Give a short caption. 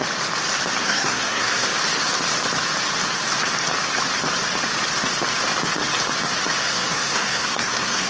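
Steady hiss of light rain with many faint, irregular ticks of drops pattering on foliage.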